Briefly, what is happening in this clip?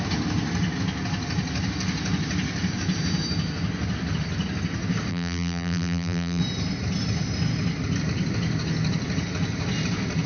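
Freight train of covered grain hopper cars rolling past: a steady rumble of wheels on rail with scattered sharp clicks.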